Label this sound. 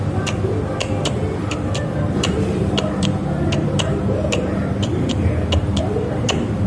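clicks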